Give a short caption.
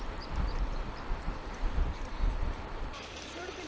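Wind buffeting a handlebar-mounted camera's microphone while cycling, with tyre and road rumble and a few sharp clicks from the bike over bumps.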